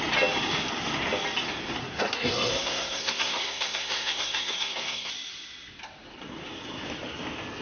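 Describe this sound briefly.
Automatic chicken-cage wire mesh welding machine running, with a dense hiss and clatter from welding and wire feeding.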